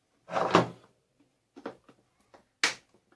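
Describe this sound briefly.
Plastic housing and parts of a Dyson DC41 vacuum cleaner being taken apart: irregular knocks, clicks and short clattering rattles, with brief pauses between.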